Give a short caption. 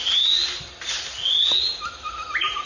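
A rooster crowing in long held calls, with small birds chirping in short rising and falling notes.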